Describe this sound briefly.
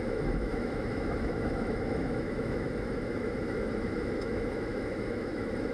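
Dodge minivan idling while parked, heard from inside the cabin as a steady low hum.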